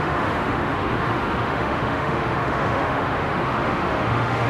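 Steady outdoor traffic noise, a continuous even rush of passing cars with no distinct events.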